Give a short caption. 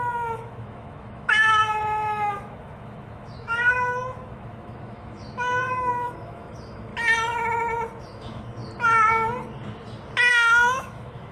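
Mother cat meowing over and over, calling her kittens.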